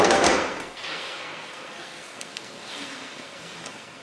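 A heavy wooden church door banging shut: one sudden loud thud near the start with an echoing decay, followed by the faint room tone of a large stone church.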